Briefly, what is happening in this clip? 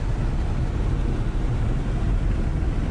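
Chevrolet C10 pickup's engine idling with an even hum.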